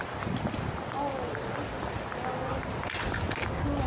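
Footsteps on a paved sidewalk with faint voices in the background, and two sharp clicks a little after three seconds in.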